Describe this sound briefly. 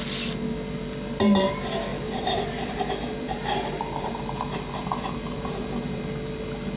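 Hot water poured from a kettle into a small clay teapot, the pitch of the pour rising as the pot fills.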